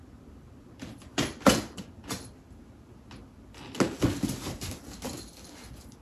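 Cats' paws treading and scrabbling on a flattened cardboard box, the cardboard crackling and rustling in two short spells.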